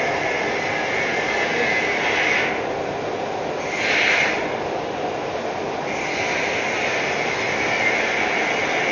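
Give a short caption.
TIG welding arc on 6-inch stainless steel pipe, with the cup walked along the joint.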